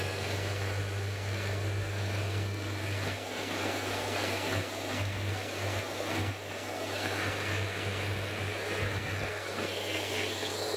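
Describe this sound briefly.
IMT 558 tractor's diesel engine running steadily at full throttle as it drives along the road towing a trailer.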